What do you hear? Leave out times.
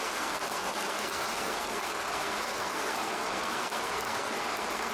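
Steady rain, an even hiss of falling water with no rise or fall.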